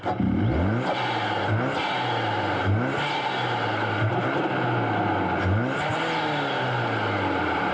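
Hyundai Santa Cruz 2.5-litre turbocharged four-cylinder engine breathing through an open-element aftermarket intake, revved in neutral. It idles for about half a second, then gets a string of quick throttle blips, each rising and falling in pitch, with one longer rev about five and a half seconds in. The intake noise is louder with the stock airbox removed.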